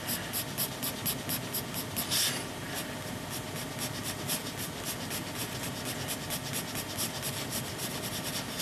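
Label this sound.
pencil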